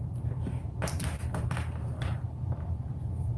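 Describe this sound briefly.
A steady low hum with a few short clicks.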